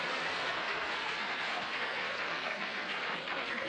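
Audience applauding, a dense steady clapping throughout.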